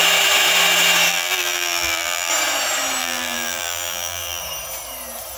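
A 2.2 kW air-cooled CNC router spindle, its own cooling fan blowing through the motor, running at 24,000 RPM and then spinning down from about one and a half seconds in: its whine falls steadily in pitch and the fan noise fades away.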